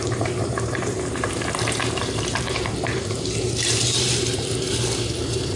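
Chicken broth simmering in a pot, a faint bubbling crackle over a steady low hum. From about three and a half seconds in, a soft hiss as soaked rice slides off a plate into the broth, cut off suddenly near the end.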